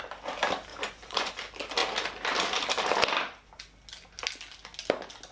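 Hands raking and scooping through a big pile of makeup products: tubes, compacts, palettes and packaging clattering and rustling against one another. The sound is dense for about three and a half seconds, then thins to a few scattered clicks.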